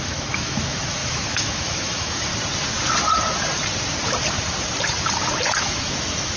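A steady water-like hiss of a creek with a few light clicks and small splashy ticks. There is a sharp click about one and a half seconds in, and a cluster of them between three and five and a half seconds in.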